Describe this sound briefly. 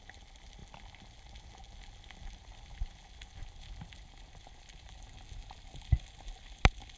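Muffled underwater noise picked up inside a camera housing: a low water hiss with scattered clicks and knocks.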